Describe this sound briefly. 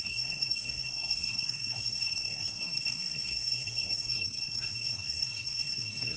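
Steady high drone of insects, two even whining pitches, over a constant low rumble.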